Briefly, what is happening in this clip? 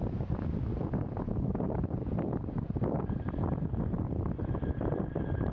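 Boeing 737 airliner's jet engines on landing.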